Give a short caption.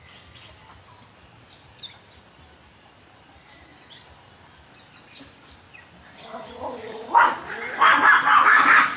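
Roosters crowing: faint crows at several points.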